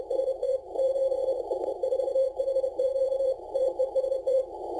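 Morse code (CW) signal from a Kenwood R-1000 shortwave receiver on the 40-metre band, a single keyed tone sent in dots and dashes, heard through a Timewave DSP-9+ audio filter set to 500 Hz with noise reduction off. The tone sits in a steady hiss of band noise squeezed into a narrow pitch range by the filter. The keying stops near the end, leaving only the filtered noise.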